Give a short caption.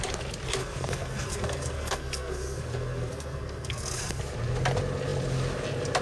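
4x4's engine running at low revs, heard inside the cab while crawling along a rough, rutted dirt track, with frequent short knocks and rattles from the body over the bumps.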